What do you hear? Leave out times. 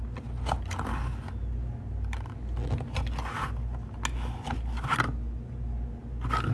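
Snap-off utility knife slicing through wet-formed leather on a plastic cutting board.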